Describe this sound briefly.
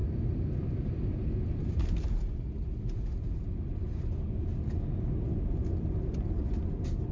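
Airbus A350 rolling out on the runway after touchdown, heard from inside the cabin.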